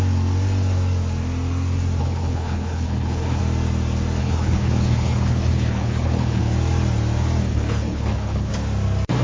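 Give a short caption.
Side-by-side UTV engine running at a steady pace while driving a rough dirt trail, heard from the seat.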